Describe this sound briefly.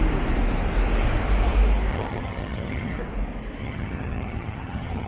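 City street traffic: road vehicles passing, with two louder passes that swell and fade.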